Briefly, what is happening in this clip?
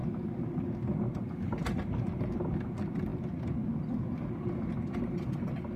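Steel wheels of a 7¼-inch gauge miniature railway train rumbling along the track, with scattered sharp clicks.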